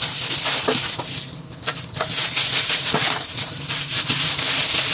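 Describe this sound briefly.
A hand in a disposable plastic glove handling sticky bread dough, with scattered soft clicks and crinkles over a steady hiss.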